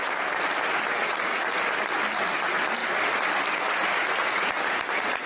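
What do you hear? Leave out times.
Theatre audience applauding steadily at a curtain call: dense, continuous clapping from a large crowd.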